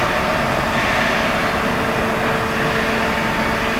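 Freight train shunting at the station: a steady low rumble with a steady hum over it, and the hum stops near the end.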